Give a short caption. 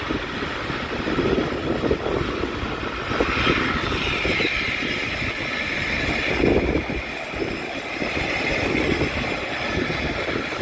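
Car of the Lynton & Lynmouth water-balanced cliff railway running on its rails.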